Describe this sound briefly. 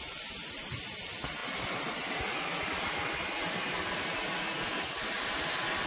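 Plasma cutter's arc cutting 2 mm sheet metal at about 25 amps on a CNC table.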